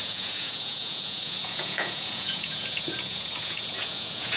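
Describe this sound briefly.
Insects trilling in a high, steady, fast-pulsing chorus.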